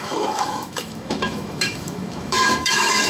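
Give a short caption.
A metal spatula stirring thick aloo qeema in an aluminium pot: irregular scrapes and clinks of metal against the pot's sides and bottom.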